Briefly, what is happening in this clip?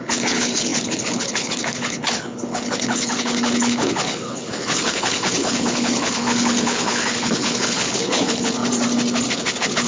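Rapid, scratchy scrubbing of a paintbrush working soapy water over wet diesel engine parts, in dense continuous strokes.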